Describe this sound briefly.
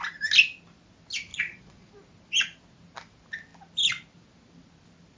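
Budgerigar chirping.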